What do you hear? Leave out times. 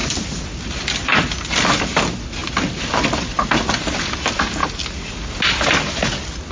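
Hand-tool work on wood.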